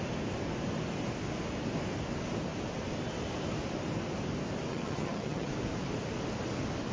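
Floodwater pouring through a dam's open spillway gates: a steady, loud rush that cuts off suddenly near the end.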